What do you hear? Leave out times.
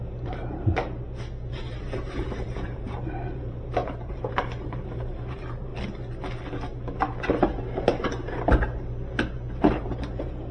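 Small metal parts and tools clinking and knocking as they are handled during refrigerator repair work.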